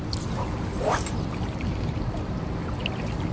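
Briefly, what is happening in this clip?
Sea water lapping and sloshing against the rocks of a shore.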